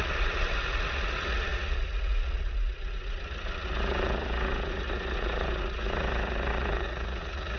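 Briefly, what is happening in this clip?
Off-road vehicle's engine running as it drives along a muddy, rutted lane, heard from a camera mounted on the vehicle, with a heavy low rumble throughout.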